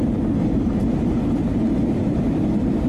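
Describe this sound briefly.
Airbus A320 cabin noise on approach: the jet engines and rushing air heard from a window seat as a steady, low-pitched drone.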